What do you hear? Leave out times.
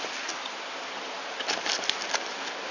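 Hands rummaging through a cardboard parts box, plastic packaging crinkling, with a few brief clicks and rattles of small parts.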